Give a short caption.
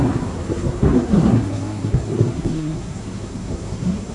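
Thunder rumbling over steady rain.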